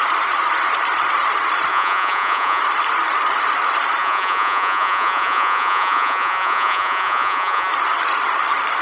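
Steady, even hiss with no speech over it.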